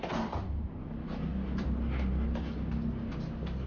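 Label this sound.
footsteps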